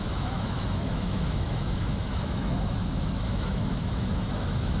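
Fire hose fog stream spraying into a burning propane fire, heard as a steady, loud rushing noise, heaviest in the low end.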